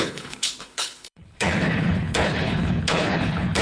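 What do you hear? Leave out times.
Cordless drill with a spot-weld cutter drilling out spot welds in the steel engine-bay bulkhead of a Morris Minor, running in loud bursts with short pauses, the motor whining and the cutter chattering against the sheet metal.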